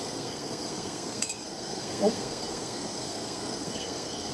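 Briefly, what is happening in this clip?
Steady rushing burn of an MSR WhisperLite petrol camping stove running under a cooking pot.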